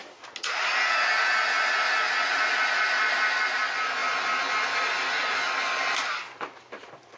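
A handheld craft heat gun is switched on about half a second in. It blows with a steady hiss for about five and a half seconds, then switches off. It is heat-setting a freshly applied layer of wet rust effects paste.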